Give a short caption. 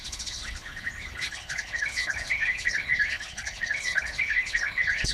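A flock of oriental white-eyes and sparrows calling together: many quick high chirps with repeated bouts of a fast, buzzy trill.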